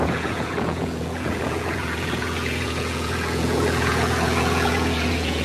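Boat's Nissan 2500 cc diesel engine running at a steady, even speed under way, on a test run after new injectors were fitted and the air bled from the fuel system, with water rushing past in the wake.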